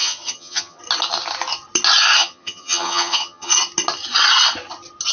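Metal utensil scraping mashed sweet potato off a plate into a glass bowl: a series of short scrapes, each about half a second, with a few sharp clinks of metal on the dishes.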